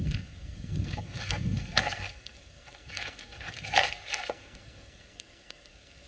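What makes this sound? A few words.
branches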